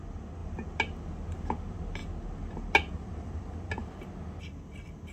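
A tiny metal spoon clinking and scraping against a miniature steel pan: a handful of sharp clicks, the loudest about two and a half seconds in, with light scraping between.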